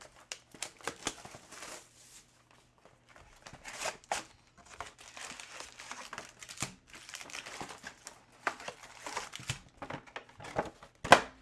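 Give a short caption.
Plastic shrink wrap crinkling and tearing as a sealed 2020 Mosaic Football hobby box is unwrapped and opened, and its foil card packs are pulled out and stacked.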